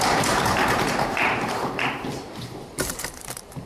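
Audience applause dying away over the first two seconds or so, leaving the separate taps of footsteps on a stage.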